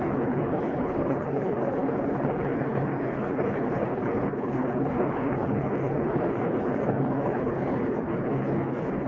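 Bell 412 helicopter's twin Pratt & Whitney Canada PT6T turboshaft engines running steadily at ground idle, a constant engine hum with a hiss of turbine noise.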